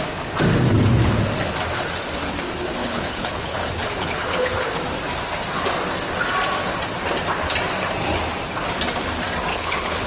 Pillauer Str., Berlin, Germany - Light July Rain and Birds in Courtyard
Recorded out the window on the third floor facing into the courtyard.
The courtyard is approximately 100sqm and has a big tree in the middle.
Recorded with a Zoom H5.